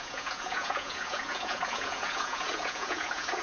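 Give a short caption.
A 1970s Armitage Shanks toilet with a siphonic flush being flushed: a steady rush of water pouring and swirling into the bowl, a full flush.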